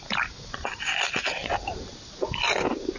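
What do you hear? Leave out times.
A block of hard, frozen sweet ice being bitten and chewed close to the microphone.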